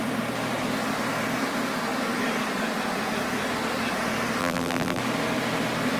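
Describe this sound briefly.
2012 VW Golf R's turbocharged 2.0-litre four-cylinder running on a chassis dyno, under a steady rush of tyre, roller and fan noise.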